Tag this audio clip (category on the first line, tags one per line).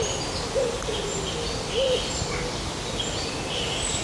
Sound effects > Animals
Bird
Birdsong
Singing
Woodland